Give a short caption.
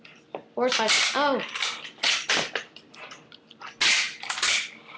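Handboard deck and wheels clacking on a hard surface as tricks are popped and landed: an irregular string of sharp slaps and taps, about fifteen, some in quick pairs.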